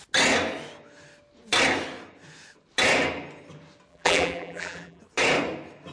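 Five loud metallic bangs, each fading over about a second, come from a screw puller as a long bar is heaved around to force out a seized bush hog wheel spindle. The puller's threads are stripping out under the load.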